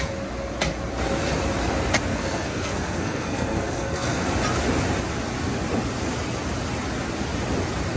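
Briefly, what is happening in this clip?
Meat and cheese-topped patties sizzling on a hot flat-top griddle.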